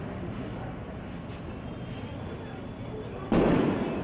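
A single sharp firecracker bang near the end, loud and fading quickly, over a steady background murmur of voices.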